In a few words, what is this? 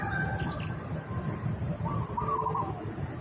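chicken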